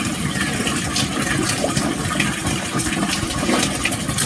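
Steady rushing, water-like background noise, with a few faint mouth clicks from a man eating soft, juicy araza fruit and one sharper click about four seconds in.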